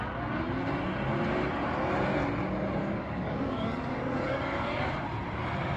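Several drift cars' engines revving together, overlapping pitches rising and falling as the cars slide around the track.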